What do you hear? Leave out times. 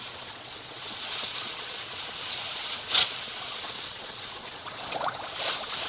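Ripe rice stalks rustling and swishing as they are gathered and cut by hand during harvest, with many small snaps and crackles over a steady high hiss.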